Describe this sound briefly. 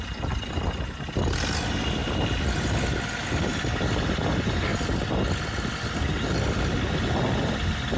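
Compact tractor engine running steadily at idle while its front plow blade is angled from side to side.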